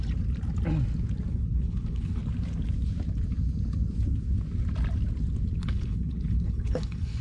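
Steady low rumble aboard a fishing boat at sea, with a few faint knocks and one sharper knock near the end.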